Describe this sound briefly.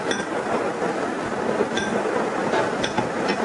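Kitchen knife slicing fresh ginger on a hard board.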